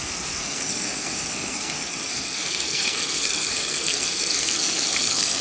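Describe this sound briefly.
Food sizzling in a frying pan on a small gas canister stove.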